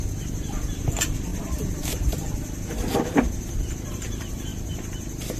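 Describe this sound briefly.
A kitchen knife chopping shallots and tomato on a wooden chopping board.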